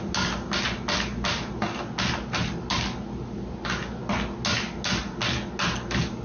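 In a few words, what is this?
plastic latch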